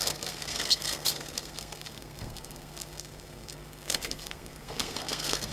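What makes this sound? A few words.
plastic film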